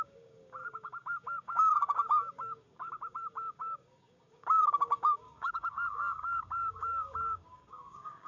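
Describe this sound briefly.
Zebra dove (perkutut) cooing.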